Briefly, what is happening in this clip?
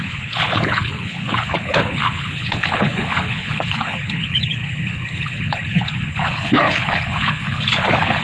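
Shallow rice-paddy water splashing and sloshing in irregular bursts.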